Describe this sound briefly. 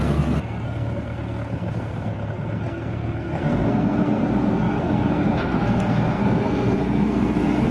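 BanglaMark Marksan BM-608 head-feeding combine harvester running while it cuts rice: a loud, steady drone of engine and machinery with a fast, even pulse underneath.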